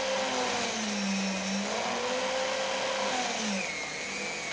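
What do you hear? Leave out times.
Electric paper shredder running and cutting paper.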